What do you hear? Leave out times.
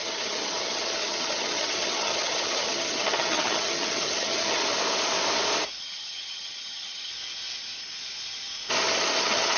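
Hegner scroll saw starting suddenly and running steadily, its fine blade cutting a pattern out of a thin board, with a steady tone in the noise.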